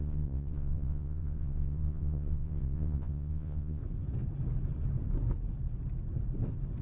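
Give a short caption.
Car driving along a dirt and gravel road, heard from inside the cabin: a steady low rumble of tyres and engine with a few light ticks.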